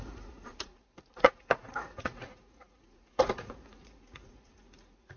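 A few sharp clicks and light knocks of plastic connectors and cables as power cables are handled and plugged into a graphics card, the loudest about one and a half seconds in and again about three and a half seconds in, with near silence near the end.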